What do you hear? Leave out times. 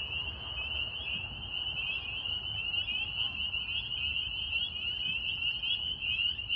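Dense chorus of spring peepers: many high, short rising peeps overlapping into one continuous shrill ringing.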